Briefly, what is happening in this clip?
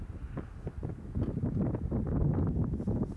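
Wind buffeting the microphone.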